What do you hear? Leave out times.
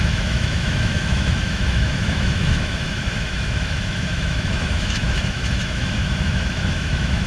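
Triumph sport-touring motorcycle engine running under way, its ignition pickup coil just replaced, with a steady low rumble and wind rush.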